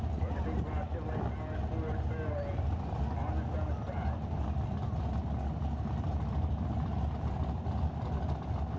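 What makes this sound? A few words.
car engine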